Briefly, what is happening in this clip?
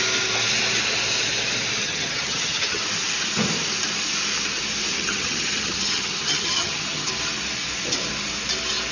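Raw chicken pieces sizzling as they fry in hot mustard oil with fried onions and whole spices in a metal kadhai: a steady frying hiss. A metal spatula stirs and scrapes the pan, giving scattered scrapes and clinks.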